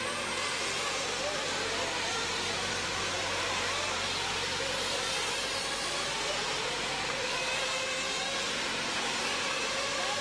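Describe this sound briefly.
Several 1/8-scale RC truggies racing together, their motors revving up and down continuously as they go round the track, with people's voices in the background.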